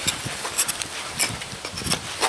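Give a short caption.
Chicken Hawk-modified carpenter's hatchet carving a 7 notch into a wooden stake: irregular light clicks and knocks as the bit bites into the wood.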